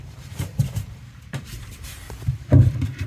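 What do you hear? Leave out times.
Wooden cabin-sole floor hatch panels being lifted out by their ring pulls and set aside, giving heavy wooden thuds and knocks with some rubbing.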